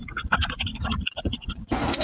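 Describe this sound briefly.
Crisp crunching of a raw garlic clove being chewed, a quick run of sharp crunches.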